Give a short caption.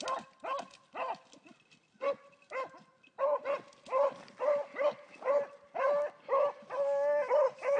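Hunting hounds baying on a scent trail.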